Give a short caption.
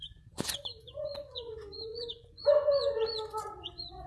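Hatching chick peeping.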